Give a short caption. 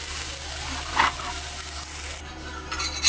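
Metal spatula scraping and clicking against a cast-iron tawa as a thin wheat roll is turned and lifted from the pan, with a few sharp clinks.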